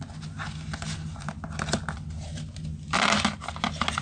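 Tarot cards being handled on a table: soft sliding and rustling of cards, with one louder, brief burst of card noise about three seconds in.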